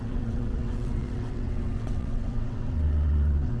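A steady low electrical hum, with a brief swell of low rumble about three seconds in.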